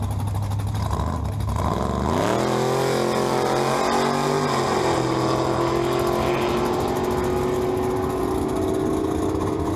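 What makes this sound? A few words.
drag car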